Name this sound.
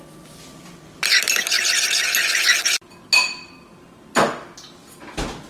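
spoon and bowl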